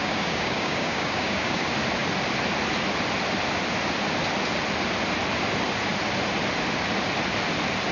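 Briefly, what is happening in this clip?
Steady rain falling on leafy trees: an even, unbroken hiss.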